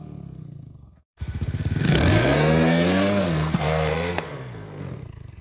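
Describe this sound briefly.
Single-cylinder trials motorcycle engine revved in sharp blips, pitch rising and falling with each burst of throttle as the bike hops and climbs over rock. Knocks and clatter of the bike striking the rock come between the revs.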